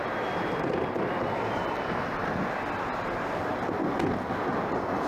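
Clattering and scraping of plastic trays, bags and a cardboard box being pushed along the roller conveyor of an X-ray security scanner, a dense rattle with sharp knocks about one second and four seconds in.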